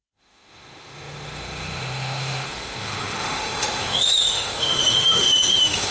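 Honda CBF Stunner single-cylinder motorcycle riding up and past, its engine sound swelling in from about half a second in. Past the middle a high squeal rings out over it, and the sound cuts off abruptly just before the end.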